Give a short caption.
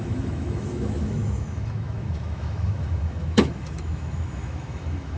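Low steady rumble inside a truck cab.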